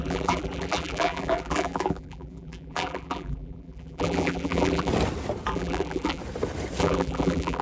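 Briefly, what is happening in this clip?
Rummaging through a garbage bin: plastic bags, cardboard egg cartons and packaging crackling and rustling as they are pulled and pushed aside.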